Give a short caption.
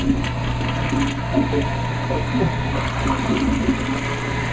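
Toilet flushing: a steady rush of water through the bowl.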